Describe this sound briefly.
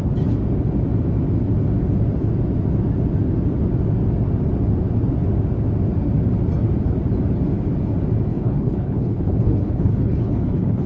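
Steady cabin noise of a Boeing 787-8 in flight: an even, low rush of engine and airflow noise, with a few faint clicks.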